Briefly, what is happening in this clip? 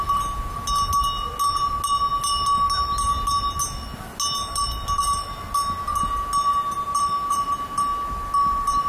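Many sheep bells clanking irregularly as a flock moves and feeds, over a steady high tone.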